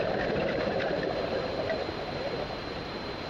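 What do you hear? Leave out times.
Scuba diver's exhaled air bubbling out of a regulator underwater, heard muffled through the camera housing.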